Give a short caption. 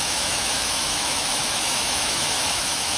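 Peacock-effect firework fountain catching just after being lit and spraying gold sparks, a loud steady hiss.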